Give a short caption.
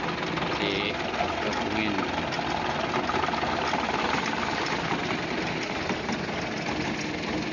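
Small farm tractor's engine running steadily at a constant speed, driving a tractor-mounted piston sprayer pump that circulates water and herbicide to mix them in the tank.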